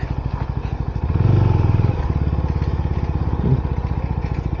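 Vehicle engine running with a steady, even pulsing beat, getting louder for about a second around one and a half seconds in, then settling back.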